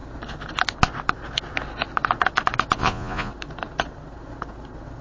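A quick, irregular run of sharp clicks and taps inside a car cabin, bunched in the first few seconds, then a few scattered single clicks.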